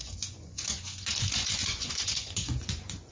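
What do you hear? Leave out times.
Dog's claws clicking and scrabbling on a hardwood floor as it pushes at a cat, in two spells of rapid clicks.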